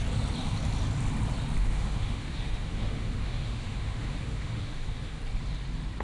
eschweiler, church, bell and fountain
Standing in front of the Saint-Maurice church. The Bell ringing a quarter to two. The overall ambience covered by a nearby private garden fountain.
Eschweiler, Kirche, Glocke und Brunnen
Vor der Kirche St. Mauritius stehend. Die Glocke läutet Viertel vor Zwei. Die allgemeine Umgebung mit einem privaten Gartenspringbrunnen.
Eschweiler, église, cloche et fontaine
Debout devant l’église Saint-Maurice. Les cloches sonnent deux heures moins le quart. L’atmosphère générale dans les environs avec le jet d’eau d’une fontaine dans un jardin privé
Project - Klangraum Our - topographic field recordings, sound objects and social ambiences
Eschweiler, Luxembourg